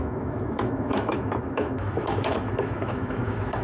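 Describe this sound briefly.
Flare nut wrench clicking and tapping on the clutch master cylinder's hard line fitting as it is undone: a run of short, sharp metallic clicks, some in quick succession.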